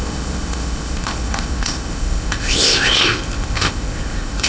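A clear plastic cash envelope in a ring binder being handled on a tabletop: about six sharp clicks and taps, with a short plastic rustle about two and a half seconds in.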